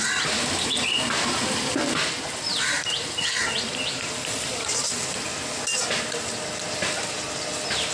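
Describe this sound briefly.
A metal utensil stirring and clinking in a pan of jackfruit pieces frying in oil, with scattered sharp clinks over a low sizzle.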